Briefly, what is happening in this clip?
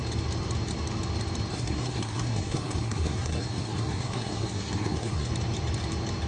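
KiwiRail DX-class diesel-electric locomotive idling steadily: a low engine rumble with a few steady whining tones above it.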